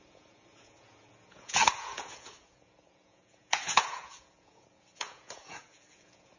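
Small dog in a rubber dinosaur mask making short, sharp snapping sounds, three times about two seconds apart, the last a quick run of small ones, as it acts aggressive toward the person's hand.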